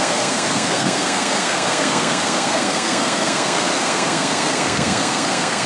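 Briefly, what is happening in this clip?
Steady rush of a river's water pouring down small cascades and over granite ledges, an even hiss with no let-up.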